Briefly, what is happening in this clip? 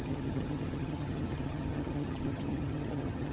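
Steady low drone of an Airbus A321 cabin on approach, heard from inside at a window seat, with a steady hum held at one pitch in it.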